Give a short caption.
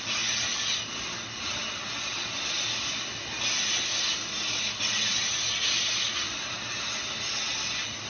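Queensland Rail New Generation Rollingstock electric train passing close by, its wheels squealing and rumbling on the rails.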